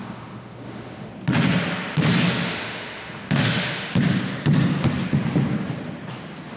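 A basketball banging hard and bouncing on a hardwood gym floor. Two loud hits are followed by a run of bounces that come quicker and softer as the ball settles, each one ringing out in the echo of a large, empty gym.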